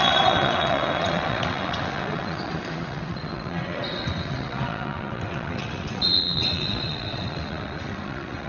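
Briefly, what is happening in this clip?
Echoing din of a volleyball gym: indistinct voices of players and spectators, with frequent thuds of balls being hit and bouncing on the courts.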